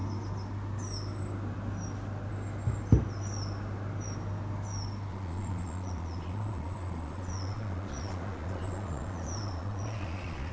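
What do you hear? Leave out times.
Small bird chirping again and again in short high chirps over a steady low hum.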